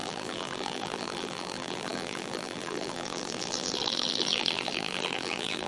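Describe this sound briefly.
Nature-sounds background track: small birds chirping over a steady trickle of running water.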